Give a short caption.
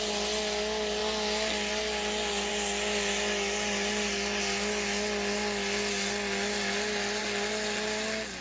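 Modified pulling tractor's engine held at full throttle as it drags the weight sled down the dirt track: a steady, high-revving note with a slight waver, over a rush of noise from the tyres and dirt.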